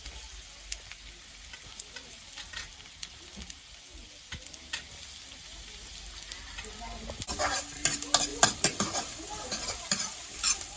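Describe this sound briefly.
Food sizzling steadily in a hot pan.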